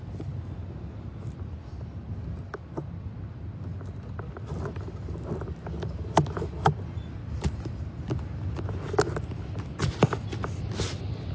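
Double-stack container freight train rolling past: a steady low rumble of steel wheels on the rails with scattered sharp clicks and knocks.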